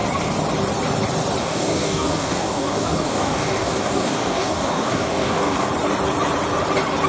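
Steel coil slitting line running: a steady mechanical drone with a faint steady hum, as steel coil slit into strips feeds through the slitter and winds onto the recoiler.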